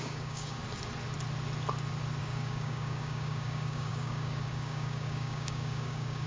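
Steady low background hum, with a few faint ticks as two ceramic cartridge fuses are handled between the fingers.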